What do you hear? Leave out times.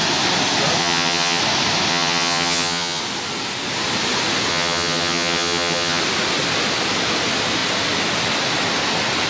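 Steady rushing of white water pouring over low stone river weirs.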